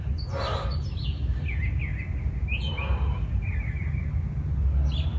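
Birds chirping in short calls over a steady low rumble, with a short breathy exhale about half a second in.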